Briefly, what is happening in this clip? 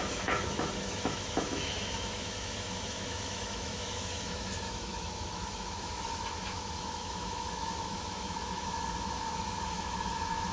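Sharp metal clicks and clinks as the tester's knurled coupling is fitted onto a metal test dolly.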